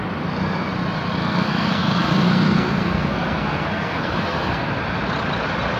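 Road traffic: cars driving past over a steady low hum, with one vehicle passing close and loudest about two and a half seconds in.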